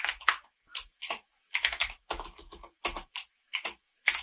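Computer keyboard being typed on: short, irregular runs of keystroke clicks with brief pauses between them.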